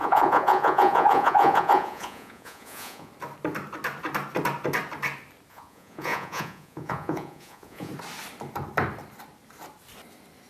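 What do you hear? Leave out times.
A small wooden block rubbed quickly back and forth by hand on sandpaper, a fast scratchy rasping in several runs of strokes with short pauses.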